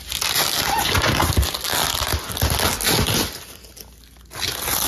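Corrugated cardboard and clear packing tape being torn and pulled apart by hand, in irregular noisy bursts with a short lull about four seconds in.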